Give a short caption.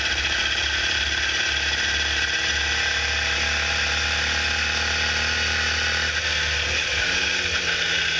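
Air-cooled 1200cc Volkswagen flat-four of a Formula Vee race car at racing speed, heard from on board. The engine note climbs steadily.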